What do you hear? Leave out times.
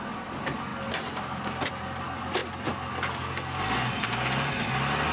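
Stock 24-valve Cummins 5.9-litre turbo-diesel straight-six in a 2002 Dodge Ram idling steadily.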